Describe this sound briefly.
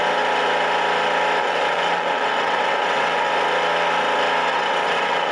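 Milling machine spindle driving a 25 mm indexable end mill with APMT 1003 carbide inserts through a 2 mm deep cut in a metal block at a slow feed.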